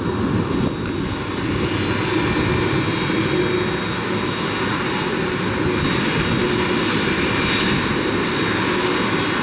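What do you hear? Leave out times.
Airbus Beluga ST's twin General Electric CF6-80C2 turbofans running at low taxi power as the aircraft taxis.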